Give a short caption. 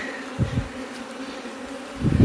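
Honeybees buzzing steadily around opened hive boxes, with a few handling knocks and bumps.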